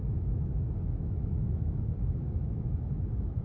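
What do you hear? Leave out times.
Steady road and tyre rumble with engine noise inside a car's cabin while driving at highway speed.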